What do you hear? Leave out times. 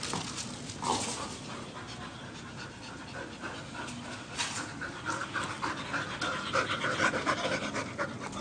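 Labrador retrievers panting fast and hard close up, winded from rough play.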